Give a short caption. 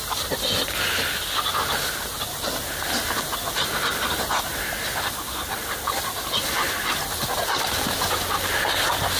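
A Bernese Mountain Dog and a Czechoslovakian Wolfdog play-wrestling, with dog panting and many short scuffs and rustles throughout.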